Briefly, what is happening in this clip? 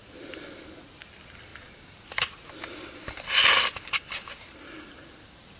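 Mostly quiet.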